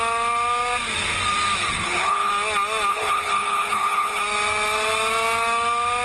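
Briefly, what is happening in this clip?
A Yamaha KT100 two-stroke kart engine heard from on board, run hard.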